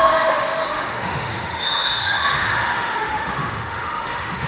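Indoor volleyball play in a large, echoing gym: the ball is struck and bounces on the court, with a few sharp knocks and a brief high squeak about two seconds in.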